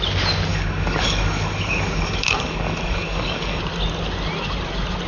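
Shimano Ultegra 1000 spinning reel being cranked to retrieve a spinner: a faint steady whir from the turning reel, with one sharp click about two seconds in. Light creek-water hiss behind it.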